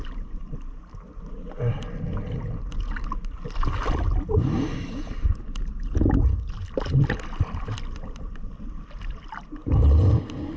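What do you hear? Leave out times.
Sea water sloshing and gurgling around a waterproof camera held at the surface, with several loud surges as swells wash over it.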